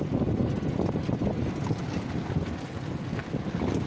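Vehicle driving over a rough dirt track: a steady low rumble full of rattles and knocks from the ride.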